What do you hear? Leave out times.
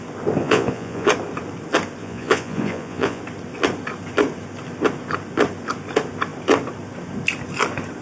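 Close-miked chewing of crunchy food.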